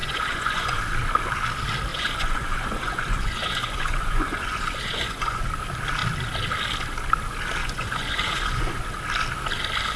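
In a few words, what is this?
kayak paddle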